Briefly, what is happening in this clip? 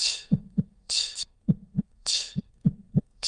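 Looped beatbox percussion playing back from a looper app: low mouth-kick thumps alternating with hissy snare and hi-hat sounds in a steady beat.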